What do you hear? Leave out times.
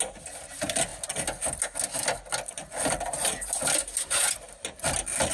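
Hands working inside a pickup truck's door shell, pulling the wiring harness and parts against the sheet-metal door frame: irregular scraping, rubbing and small clicks and knocks.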